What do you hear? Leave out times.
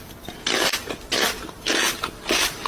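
A man making crunching, chewing noises with his mouth while faking biting off a dog's ear.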